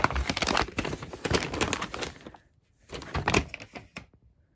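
A folded sheet of paper crinkling and rustling as it is opened and handled, in a long stretch and then a shorter one about three seconds in, before it stops.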